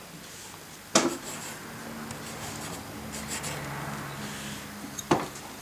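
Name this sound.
pencil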